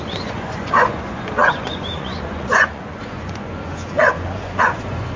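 A dog barking: six short, sharp barks spaced irregularly, about half a second to a second apart.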